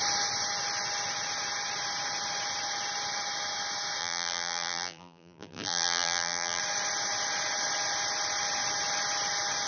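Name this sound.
power drill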